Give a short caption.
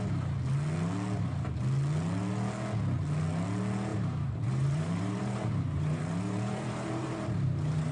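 Lifted mud truck's engine revving hard over and over.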